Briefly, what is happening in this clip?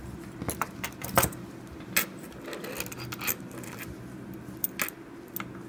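Small metal clicks and clinks as a paracord dog collar with a steel buckle and a brass fid is handled.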